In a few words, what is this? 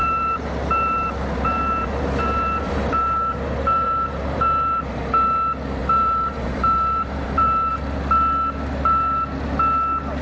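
snow groomer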